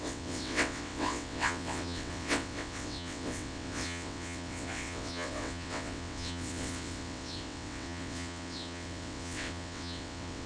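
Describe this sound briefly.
A cotton bud rubbing and scrubbing on a small metal lens mount ring.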